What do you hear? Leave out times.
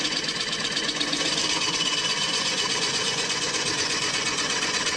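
Gouge cutting into a large apple wood bowl blank spinning on a lathe.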